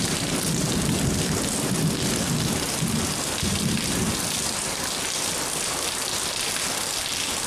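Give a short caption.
Steady rain hiss.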